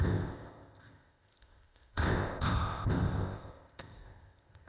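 Sharp knocks, each ringing out briefly: one near the start, then three in quick succession about two seconds in. They come from carriage bolts and the davit bracket being knocked into place through the mounting blocks.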